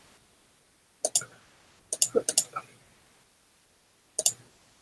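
Soft computer mouse clicks: a pair about a second in, a quick run of about five a little later, and another pair near the end.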